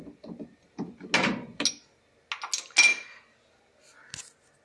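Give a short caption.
Irregular knocks, clicks and clunks of parts being handled as the transmission pulley and drive belt of a Mabe Aqua Saver washing machine are fitted.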